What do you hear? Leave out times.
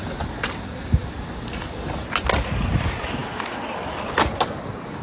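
Skateboards on concrete: wheels rolling with a low rumble, and about six sharp clacks of boards hitting the ground spread through it.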